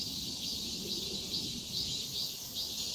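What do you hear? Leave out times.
Cicadas calling in a dense, high-pitched chorus, with a faster pulsing call standing out over the steady drone in places.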